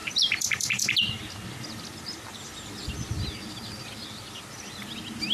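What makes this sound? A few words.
nightingale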